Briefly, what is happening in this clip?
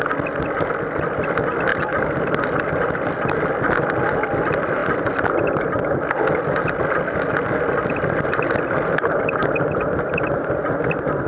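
Wind rumbling on the microphone of a bicycle-mounted camera while riding, with frequent small clicks and rattles from the bike.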